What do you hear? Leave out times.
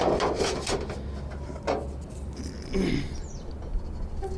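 A metal speed square knocking and sliding against painted sheet-metal flashing, with a pencil scratching a line along the square on the metal.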